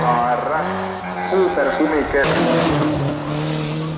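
Rally car engine revving hard as the car drives through a gravel bend, its note climbing about a second in, with a loud burst of tyre and gravel noise around the middle.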